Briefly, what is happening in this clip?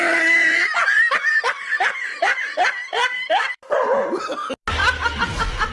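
Hearty laughter in quick repeated bursts.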